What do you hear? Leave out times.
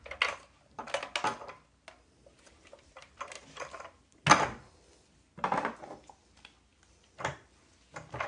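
Hard plastic toy-plane parts clicking, knocking and rattling as they are handled and pulled apart.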